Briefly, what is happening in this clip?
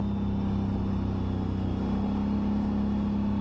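ATV engine running at speed on a gravel road.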